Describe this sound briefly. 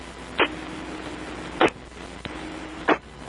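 UHF ham radio repeater heard through a receiver with no one talking.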